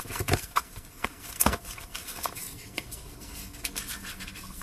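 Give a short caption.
A spiral notebook and its felt cover being handled.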